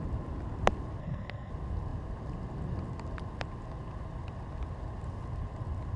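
Wind rumbling on the microphone, with a few sharp, isolated taps; the loudest comes about half a second in.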